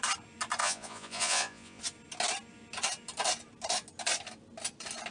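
Irregular sharp metallic clinks and clatters, about two or three a second, from a cordless drill/driver and bolts working against the sheet-metal case of a hybrid-car lithium polymer battery pack being taken apart.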